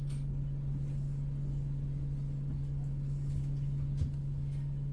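Bus engine running steadily at idle, a constant low hum heard from inside the bus while it stands at a stop. There is one light knock about four seconds in.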